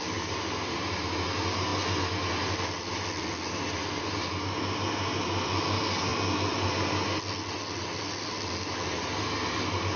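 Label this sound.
spindle sander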